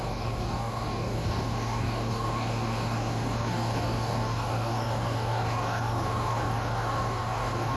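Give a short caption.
John Deere 8320R tractor's diesel engine idling steadily, a low even hum.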